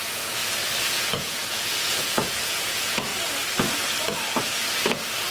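Sliced roast beef and mushrooms sizzling in oil in a frying pan, with a steady hiss, while a wooden spatula stirs them, scraping and knocking against the pan about six times.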